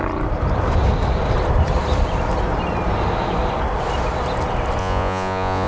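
Steady outdoor background noise, a continuous low rumble with hiss above it.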